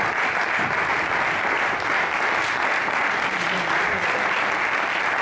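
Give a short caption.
Audience applauding steadily, many hands clapping in a long, unbroken ovation.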